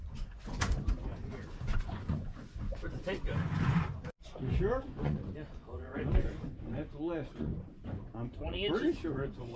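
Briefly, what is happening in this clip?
Indistinct voices talking aboard a fishing boat, over a heavy, uneven rumble of wind buffeting the microphone, with many sharp knocks and clatters of handling on the fibreglass deck.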